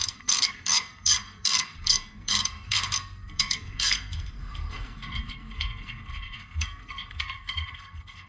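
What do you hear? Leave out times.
Hand socket ratchet clicking in quick back-and-forth strokes as it loosens the pressure-plate bolts of a C5 Corvette clutch.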